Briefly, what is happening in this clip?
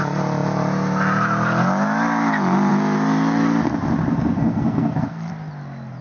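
Subaru Impreza WRX's turbocharged flat-four engine revving hard and falling back again and again as the car is thrown between cones on an autocross course, with tyres squealing at times.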